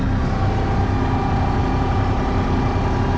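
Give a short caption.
ASV compact track loader's diesel engine running steadily, heard from the operator's seat, with a steady whine above it that drops out briefly several times and comes back.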